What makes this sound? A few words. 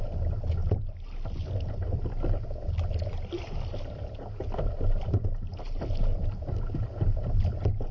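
kayak paddling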